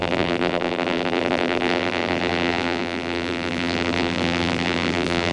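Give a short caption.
A train running past at close range: a loud, steady rumble of wheels on the rails and running gear.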